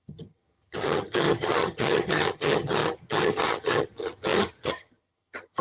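Brass-backed Spear & Jackson tenon saw cutting across the grain of a softwood block with quick, even back-and-forth strokes, about four to five a second, sawing the side of a housing joint down to the marking gauge line. The sawing stops about four and a half seconds in.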